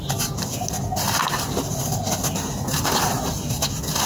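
Hands crumbling and squeezing clumps of damp red dirt in a plastic tub, a gritty crumbling and crackling. A chicken clucks in the background, loudest about one and a half seconds in.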